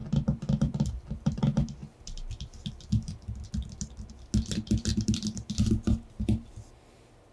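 Fingertips tapping rapidly on a sheet of paper over a tabletop, in quick flurries that sound like typing, with a lighter, sparser patch in the middle. The tapping stops about six and a half seconds in.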